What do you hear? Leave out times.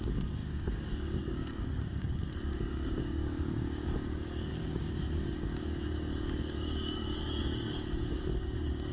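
Dirt bike engine running under way from on board the bike.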